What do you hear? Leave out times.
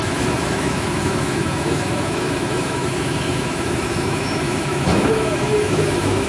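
Steady engine-like rumble with a faint even hum, over the hiss of a large karahi of small round gram-flour pakoras deep-frying in oil.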